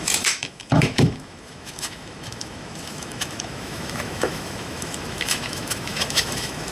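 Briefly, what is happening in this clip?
Scissors cutting jute twine.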